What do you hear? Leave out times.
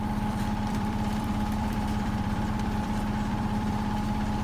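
Hotpoint WMFUG 942 washing machine spinning its drum at a steady speed, a constant motor whine over a low rumble.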